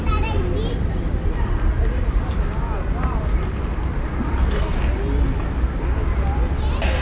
Las Palmas, Gran Canaria, at childrens playground
Las Palmas, Spain, 23 January 2017